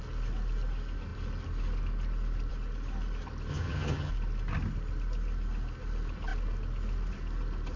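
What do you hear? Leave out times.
A boat's outboard motor running steadily, with a constant low drone underneath.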